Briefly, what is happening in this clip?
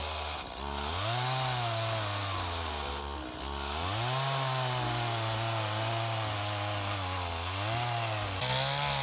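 Stihl two-stroke chainsaw ripping lengthwise through a cedar log. Its engine speed sags under the load and picks back up over and over, the mark of a saw the owner says is not really meant for this work.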